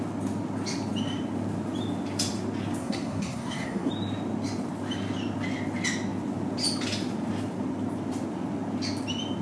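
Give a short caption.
A conure making soft, short chirps and squeaks at scattered moments while its head is scratched.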